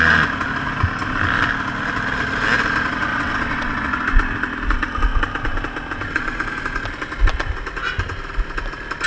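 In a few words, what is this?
motorcycle engine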